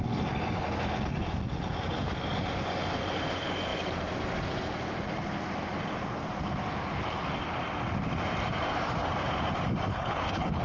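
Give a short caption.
Shallow creek running over gravel, with wind rumbling unevenly across the microphone.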